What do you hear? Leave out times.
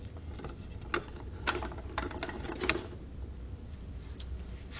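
Wooden kamishibai-style picture-theatre case being handled and its hinged doors closed by hand: scattered light wooden clicks and knocks.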